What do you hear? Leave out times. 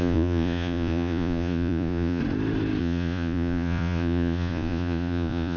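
Motocross bike engine revving up and down again and again as it is ridden hard round a race track.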